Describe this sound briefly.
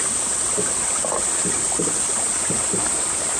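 Insects droning steadily at a high pitch over a haze like running water.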